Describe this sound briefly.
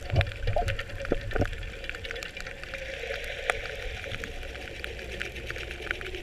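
Underwater ambience picked up by a submerged camera: a muffled water hiss with many scattered sharp clicks and irregular low rumbling thumps.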